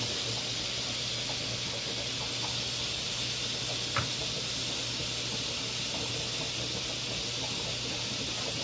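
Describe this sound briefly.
Steady sizzling hiss of butter heating in a hot frying pan, with a few faint clicks.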